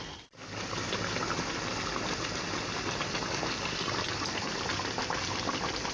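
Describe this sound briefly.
Thick coconut-milk chicken stew simmering in a pan, bubbling and popping faintly and steadily.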